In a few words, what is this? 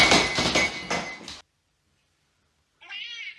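cat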